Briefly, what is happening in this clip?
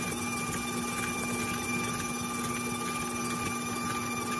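KitchenAid stand mixer running at a steady speed with an even hum, its flat beater paddle creaming butter and sugars in the stainless steel bowl.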